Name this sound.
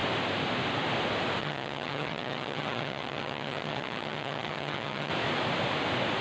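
stream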